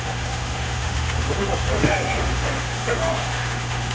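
Steady low hum of a 40-litre electric air pump driving a pond airlift pump, over the even wash of falling water from a waterfall.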